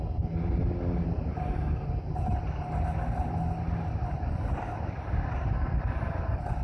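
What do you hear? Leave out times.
Garage door opener running as the sectional garage door rolls up, with a steady motor tone.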